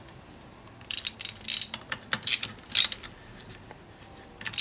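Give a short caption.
Hand ratchet clicking in short runs of a few clicks each, separated by pauses, as the screws of an oil pump cover are turned in.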